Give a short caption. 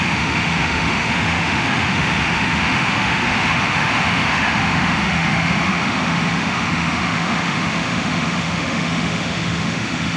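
Yanmar AW6120 rice combine harvester running steadily as it cuts and threshes standing rice: a continuous diesel engine drone mixed with the whirr of its cutting and threshing machinery.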